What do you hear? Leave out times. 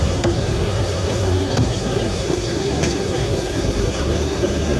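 Cleaver chopping fried fish on a wooden tree-trunk chopping block.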